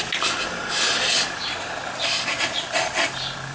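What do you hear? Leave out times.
A graphite pencil drawing lines on watercolour paper: faint, irregular scratchy strokes of varying length.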